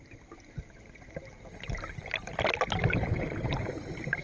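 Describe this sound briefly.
Scuba diver breathing through a regulator underwater.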